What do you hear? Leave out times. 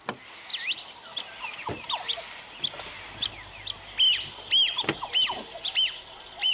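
Birds calling: a run of short, arching whistled notes repeated over and over, with a few lower calls among them, over a steady high hum.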